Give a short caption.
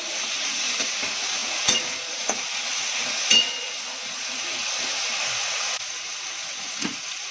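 Cubed paneer and potatoes frying in oil in a kadhai, a steady sizzle throughout.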